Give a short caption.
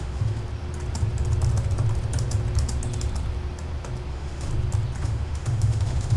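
Typing on a computer keyboard: irregular key clicks, over a low steady hum.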